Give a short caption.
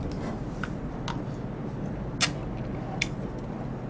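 Wooden spoon tapping and scraping against a ceramic bowl as rice is mixed, a scatter of short clinks and knocks.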